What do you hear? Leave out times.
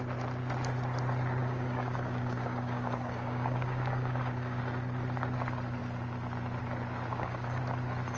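E-bike tyres crunching and crackling over a loose gravel road at slow riding speed, with scattered small stone clicks, over a steady low hum.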